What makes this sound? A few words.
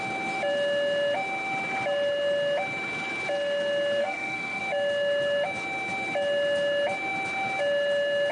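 level crossing alarm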